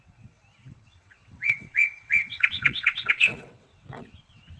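A songbird sings one phrase: short repeated notes that start about one and a half seconds in, then quicken and climb in pitch before stopping. Faint low knocks sound underneath.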